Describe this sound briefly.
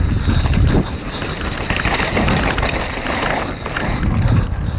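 Wind rushing over the microphone of a camera riding on a mountain bike at speed, over the rumble and rattle of the tyres and frame on a rough dirt trail.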